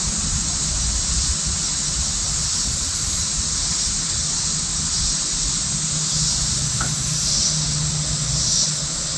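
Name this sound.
insects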